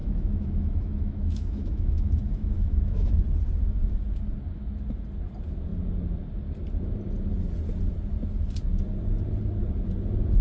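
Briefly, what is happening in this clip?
Car cruising at speed on an expressway, heard from inside the cabin: a steady low rumble of road and engine noise.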